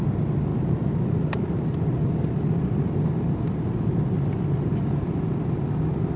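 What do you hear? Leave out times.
Steady rumble and rush of air and engine noise inside the cabin of a Boeing 787-9 airliner in flight.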